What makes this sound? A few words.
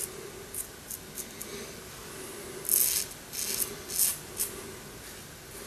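safety razor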